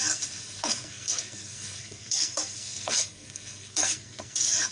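Spatula stirring sliced mushrooms and masala in a kadai: irregular scrapes against the pan every half second to a second, over a steady sizzle of the frying mixture.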